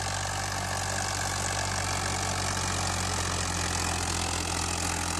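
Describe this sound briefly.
Farmtrac 60 tractor's diesel engine running steadily under load while pulling a disc harrow.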